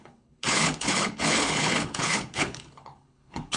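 Heavy-duty cordless drill driving a 4.5-inch hole saw through plywood, cutting in bursts: a long run of about two seconds, then several short jabs of the trigger near the end as the high-torque cut bites.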